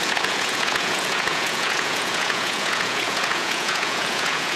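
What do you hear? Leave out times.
MBO B-123 buckle paper folder running with paper feeding through it: a loud, steady, dense rattle of rollers and sheets that does not let up.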